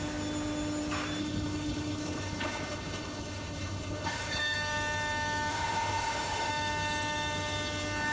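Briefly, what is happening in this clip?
Router spindles of a Holztek D2400CNC door lock-and-hinge boring and mortising machine running at speed and cutting into a wooden door, a steady high whine of several tones.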